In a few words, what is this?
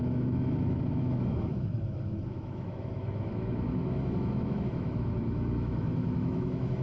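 bus engine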